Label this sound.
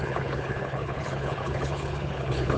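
bulldozer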